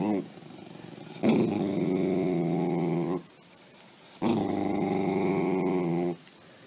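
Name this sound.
dog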